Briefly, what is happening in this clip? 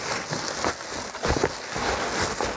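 Clear plastic wrapping crinkling and a cardboard box rustling and knocking as a massage pillow is pulled out of its packaging, with many small clicks.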